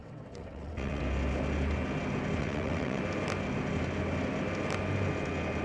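High-voltage arc from a microwave-oven transformer at about 2,000 volts burning across a small neon indicator lamp: a steady buzzing crackle with mains hum. It starts about a second in and cuts off abruptly just before the end.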